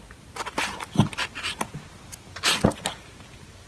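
Pages of a paperback manga being turned by hand: faint paper rustles and flicks, several short ones in the first three seconds, then quiet.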